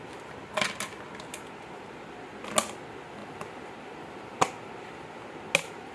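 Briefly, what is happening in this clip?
Plastic snack wrappers crinkling and packets tapping against a perforated plastic basket as they are packed in by hand.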